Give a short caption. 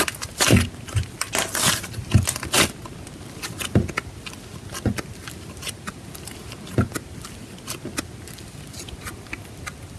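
Butter slime crackling and popping in small irregular clicks, its "sizzles", as fingers press, poke and stretch it. The slime is freshly taken out of its container.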